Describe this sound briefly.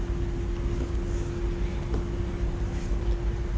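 Low rumble of wind on the camera microphone, under a steady mid-pitched hum.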